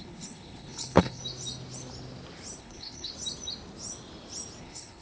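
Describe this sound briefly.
Small birds singing: quick series of high chirping notes, repeated again and again.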